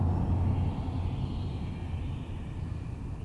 Theux, Belgium - Inside the bridge
Recording of the technical tunnel of the Polleur bridge : I'm not on the motorway but below, not on the bridge but inside. It's a extremely noisy place, especially when trucks drive on the expansion joint ; moreover elastomer padding are missing.